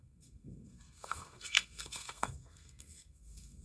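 Paper and card being handled on a cutting mat: soft rustling and light scraping as the cut card pieces are moved and laid onto a book page, with a few sharper crackles, the loudest a little before the middle.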